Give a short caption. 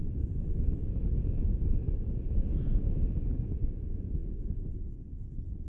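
Wind buffeting the microphone of an action camera carried through the air on a tandem paraglider: a steady, loud low rumble that swells and eases.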